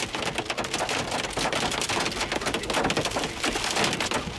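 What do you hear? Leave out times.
Hail and heavy rain pelting a truck's roof and windshield, heard from inside the cab: a dense, continuous clatter of many small hits.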